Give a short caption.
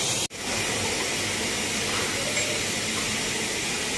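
Steady hiss of steam from a tyre-curing mould press.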